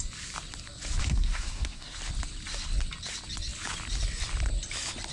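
Footsteps of a person walking outdoors, heard as a series of irregular low thuds with rumble from the handheld camera, and scattered faint clicks.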